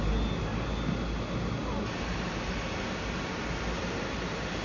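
Steady running noise of a Hong Kong double-decker electric tram in motion, a continuous low rumble with street traffic around it.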